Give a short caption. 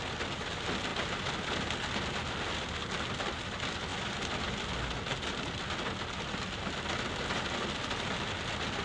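Steady rain falling on a car's windshield and body, heard from inside the cabin.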